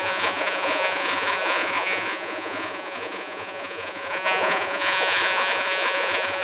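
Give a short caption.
Komatsu hydraulic excavator running steadily during house demolition, its engine and hydraulics humming, with three louder bursts of debris crashing and scraping.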